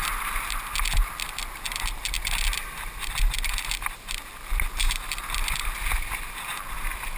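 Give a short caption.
Mountain bike rolling fast over a dirt singletrack trail: steady rolling noise broken by irregular low thumps and short rattling clicks as it hits bumps and roots.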